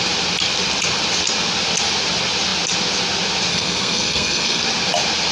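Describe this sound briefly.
Scattered sharp clicks and ticks, about nine, spaced unevenly over a steady hiss.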